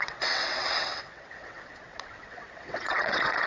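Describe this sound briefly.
Scuba diver breathing through a regulator underwater.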